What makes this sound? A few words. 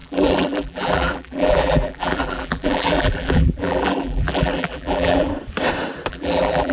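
breathing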